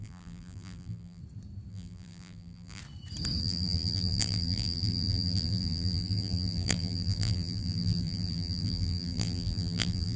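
Small campfire of dry twigs and leaf litter burning, a low steady rush of flame with occasional sharp crackles. A steady high-pitched drone runs over it.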